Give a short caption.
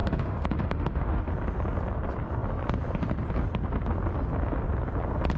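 Dense barrage of aerial firework shells bursting: a continuous low rumble of booms with many sharp crackles and pops all through.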